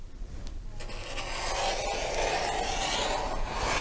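Steady rubbing and scraping from quilting tools on a cutting mat: a rotary cutter, acrylic ruler and starched cotton fabric being worked. It starts about a second in.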